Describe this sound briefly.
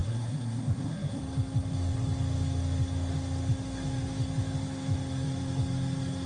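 Automatic transmission valve-body test bench running.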